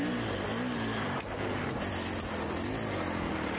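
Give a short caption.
Snowbike engine (a dirt bike fitted with a snow track) running under load while riding through snow, its revs rising and falling constantly.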